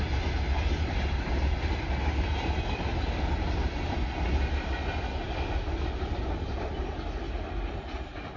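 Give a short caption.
Freight train of open gondola wagons rolling past, wheels clattering over the rail joints with a steady rumble.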